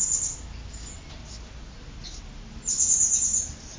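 Marker pen squeaking across a white drawing surface as lines are drawn, in two high, fast-chattering strokes: one right at the start and another about two and a half seconds in, each lasting under a second.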